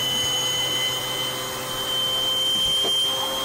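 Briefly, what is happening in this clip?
Supercharged V6 of a 2016 Audi S4 with a stage 1 tune and aftermarket intake, heard from under the engine.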